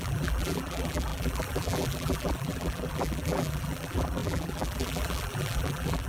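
Wind buffeting the microphone over the steady low rumble of a fishing boat's motor at trolling speed, with water splashing and slapping around the hull.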